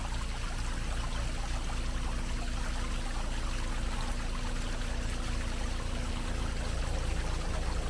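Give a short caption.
Bell-shaped fountain jet spilling steadily into a shallow basin: continuous splashing water, with a low rumble underneath.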